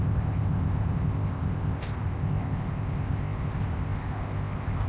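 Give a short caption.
Steady low rumble of road traffic, with a few faint ticks over it.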